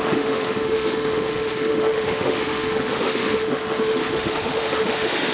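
Fishing boat's engine running at a steady drone, with water rushing and splashing along the hull and wind on the microphone.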